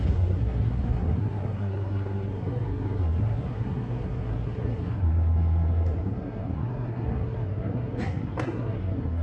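Steady low rumbling background noise, with two sharp knocks less than half a second apart near the end.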